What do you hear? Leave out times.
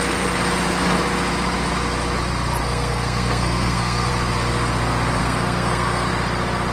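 Passenger coaches and a caboose rolling slowly past on the rails, wheels clicking over the rail joints.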